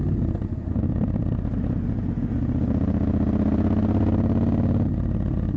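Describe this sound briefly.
Triumph Scrambler 1200 XC's 1200 cc parallel-twin engine running at a steady cruise.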